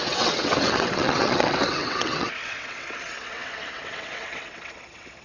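Radio-controlled scale off-road truck crawling over rocks: a loud crackling crunch of tyres and chassis on stone for about two and a half seconds. Then it turns quieter, with a faint high, steady whine.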